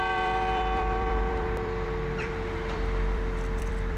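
Church bell of the Basilica of Notre-Dame de Bon-Secours tolling slowly after a funeral. The ring of one stroke dies away, its low hum lasting longest, with wind rumbling underneath.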